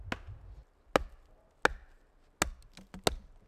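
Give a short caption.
Hatchet chopping wood.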